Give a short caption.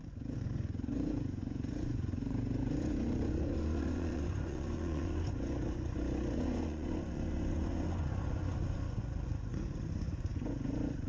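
KTM EXC enduro dirt bike engine under way on a trail, its note rising and falling as the throttle is opened and closed.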